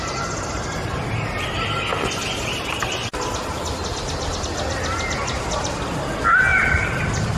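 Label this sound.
birds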